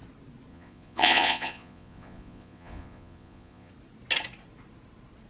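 Roasted hazelnuts dropped by the handful into the plastic bowl of a Cuisinart food processor, clattering. There is a longer clatter about a second in and a short, sharp one near the end.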